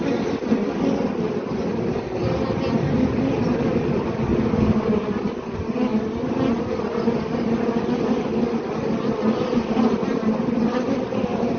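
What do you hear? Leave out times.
Honey bees buzzing in numbers at the hive entrance: a steady, unbroken hum.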